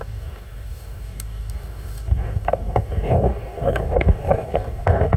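Handling noise from a phone camera on a telescoping arm mount being repositioned and tightened: a cluster of knocks, clicks and rubbing starting about halfway through, loudest near the end.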